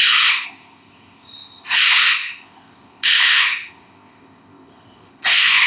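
Male ring-necked parakeet squawking: four loud, harsh calls, each less than a second long, with quiet gaps between them.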